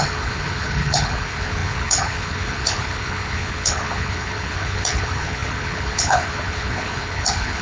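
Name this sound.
computer mouse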